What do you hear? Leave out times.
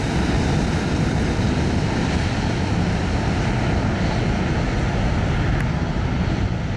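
Boeing 737-700's twin CFM56-7B turbofan engines spooling up to takeoff thrust.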